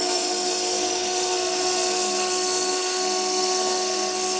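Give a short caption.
Small brushed motor running at a steady high speed on a microwave-oven-transformer supply: a steady whine at one pitch over a harsh hiss. Its commutator has been deliberately damaged and is overheating.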